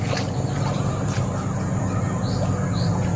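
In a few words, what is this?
water splashing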